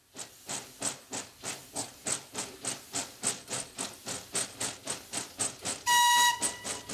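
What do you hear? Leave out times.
Steam locomotive working.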